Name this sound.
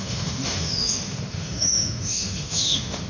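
monkey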